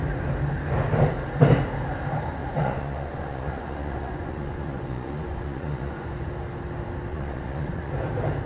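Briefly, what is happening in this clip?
Rinkai Line 70-000 series electric train running between stations, heard from inside the car: a steady rumble of wheels on rail with a steady hum.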